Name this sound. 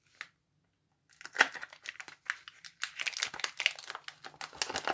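soap wrapper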